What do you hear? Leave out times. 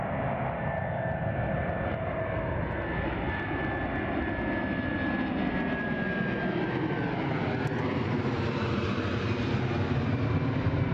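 Airbus A330-300's Rolls-Royce Trent 700 turbofans at climb-out power as the airliner passes directly overhead.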